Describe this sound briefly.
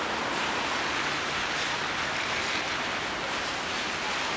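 Steady hiss of wind blowing outdoors, even and unbroken.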